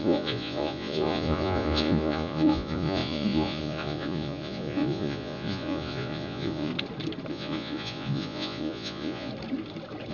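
Underwater ambience picked up by a diving camera: an uneven low rumble and gurgle with scattered sharp clicks and crackles.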